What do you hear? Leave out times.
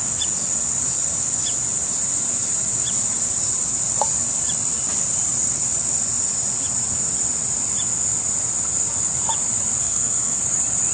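Steady, high-pitched chorus of summer insects that never breaks.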